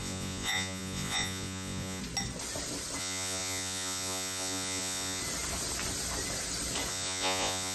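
Metal utensil mixing raw ground meat in a ceramic bowl, striking the bowl three times with short ringing clinks spaced a little under a second apart.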